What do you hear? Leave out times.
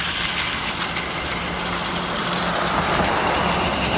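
Road vehicle engine pulling away.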